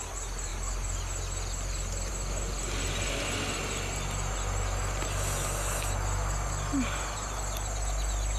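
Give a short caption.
Steady, high pulsing insect trill over faint rustling of lettuce leaves being folded by hand.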